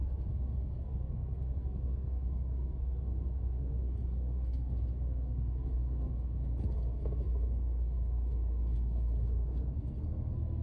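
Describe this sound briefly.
Bus engine and road noise heard from inside the moving bus: a steady low rumble.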